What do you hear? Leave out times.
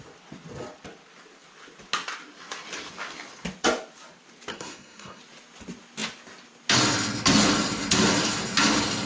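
A hammer striking steel.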